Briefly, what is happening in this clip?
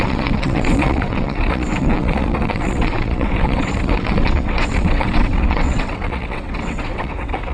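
Rain drops pattering on a car's windshield and body, with storm wind gusts buffeting the car, heard from inside the cabin.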